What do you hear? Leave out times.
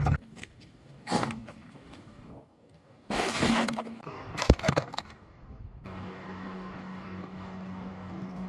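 A car tyre rolling over and crushing objects on asphalt in a string of short clips.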